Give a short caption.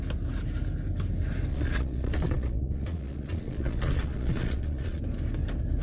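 Cardboard takeout box being opened and its contents handled: irregular rustling, scraping and crinkling of cardboard and paper, with small clicks and taps, over a low steady hum.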